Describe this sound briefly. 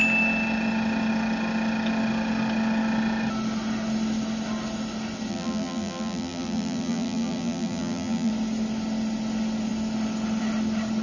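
An airbrush spraying gloss clear coat.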